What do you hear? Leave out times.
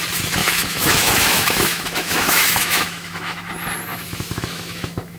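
Inflated vinyl beach balls being handled and turned by hand: irregular rustling and rubbing of the plastic skin with a few small clicks, over a steady low hum.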